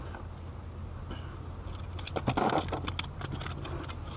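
Close handling noise: a quick run of crackling clicks with a short, louder rustle about halfway through, over a steady low rumble.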